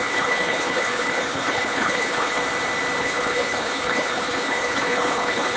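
Steady whirring drone of a fishing boat's engine running, with a constant thin whine over an even hiss.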